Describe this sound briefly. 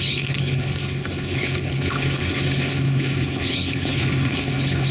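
Footsteps and rustling as hunters walk through grass carrying a dead wild turkey, with a few faint high bird-like chirps and a steady low hum behind.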